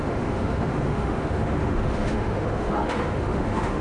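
Steady workshop noise: a continuous low roar with a faint hum, and a few light clicks in the second half.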